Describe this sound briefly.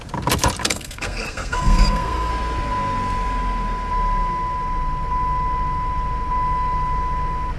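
Keys jangling and small clicks and rattles inside a car.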